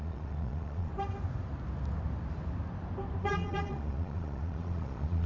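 A car horn sounds in a car park: a short toot about a second in, then a louder, longer honk just before three and a half seconds in, over a steady low rumble.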